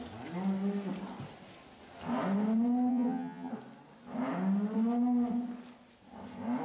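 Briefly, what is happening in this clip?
Holstein-Friesian cattle mooing.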